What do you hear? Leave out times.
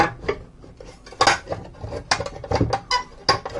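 Metal knocks, clicks and rattles as the metal top and weighing platter of an Avery Berkel D104 postal scale are worked loose and lifted off its base.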